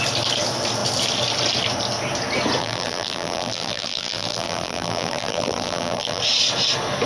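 Wet, splashy handling of raw pangas fish pieces as they are picked up off a banana leaf and laid into a steel bowl, with a louder burst of splashy sounds about six and a half seconds in.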